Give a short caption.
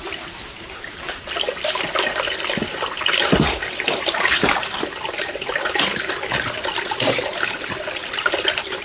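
Water trickling and splashing unevenly, broken by scattered sharp splashes or knocks.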